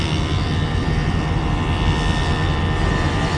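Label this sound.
pocket bike engine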